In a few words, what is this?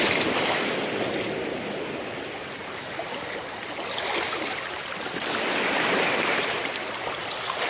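ocean waves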